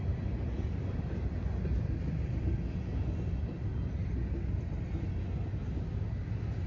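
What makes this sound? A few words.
freight train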